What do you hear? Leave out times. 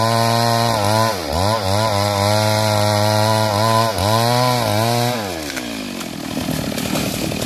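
Stihl MS 382 two-stroke chainsaw cutting at full throttle, its pitch wavering under load.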